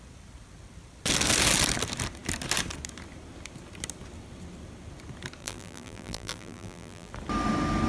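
A plastic bag crinkles loudly for about a second, then rustles and clicks lightly a few more times. Near the end a UV book sterilizer cabinet starts up with a steady hum and a thin high whine.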